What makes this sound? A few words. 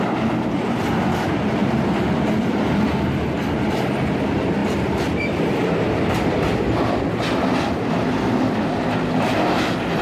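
freight train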